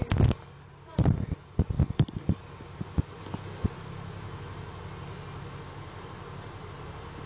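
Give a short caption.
Inside a double-decker bus.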